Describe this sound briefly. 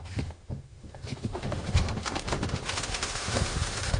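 Pop-up truck camper roof being pushed up by hand.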